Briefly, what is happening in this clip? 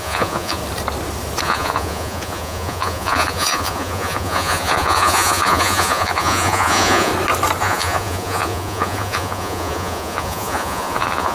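Metal mast tubes scraping and clinking as they are fed up through a tripod hub and joined segment by segment, with many sharp clicks and knocks and a run of bright metallic clinks late on.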